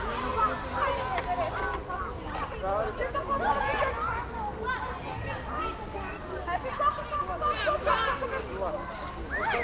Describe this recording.
playground, early summer evening